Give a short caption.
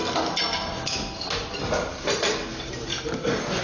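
Metal fire hose couplings and fittings clanking and clinking repeatedly as fire hoses are joined and handled on a hard floor, with ringing metallic knocks.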